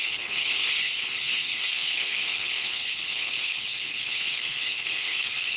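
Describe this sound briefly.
Spool gun MIG-welding aluminum with 4043 wire: a steady, even hiss from the arc in axial spray transfer, where the wire sprays across the arc instead of shorting into the puddle.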